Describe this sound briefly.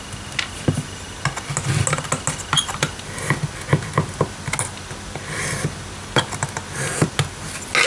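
Scraping and scratching on a smartphone's frame.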